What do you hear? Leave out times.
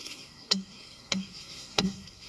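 Wooden mallet knocking against a freshly chainsawed sengon log near the saw cut.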